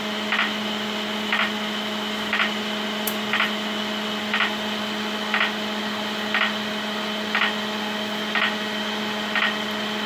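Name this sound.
pedestrian signal ticker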